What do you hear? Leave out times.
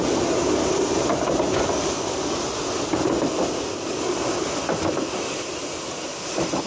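A 15-inch gauge steam locomotive departing, hissing steam.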